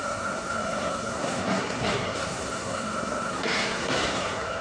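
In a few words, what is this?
swing chains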